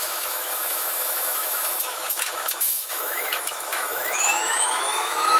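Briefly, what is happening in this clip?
Drilling rig machinery noise: first a steady hissing din with a few knocks.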